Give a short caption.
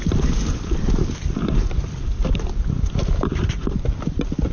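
Footsteps on a stony, rocky trail.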